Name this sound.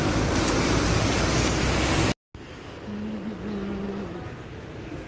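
traffic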